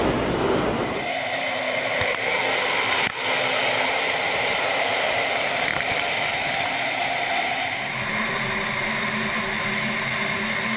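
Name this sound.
jet engine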